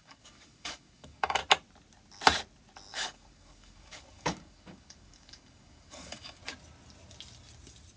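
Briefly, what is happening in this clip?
Hand woodcarving in walnut at a wooden bench: soft scraping of a carving chisel on the wood, broken by scattered sharp wooden knocks and taps as the workpiece and its holding blocks are handled on the benchtop.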